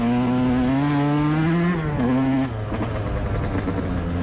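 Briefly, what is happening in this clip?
Yamaha YZ125 two-stroke single-cylinder dirt bike engine under way, its pitch repeatedly climbing as it revs and falling back off throttle.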